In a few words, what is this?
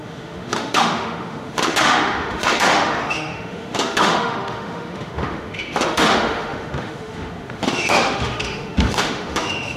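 squash ball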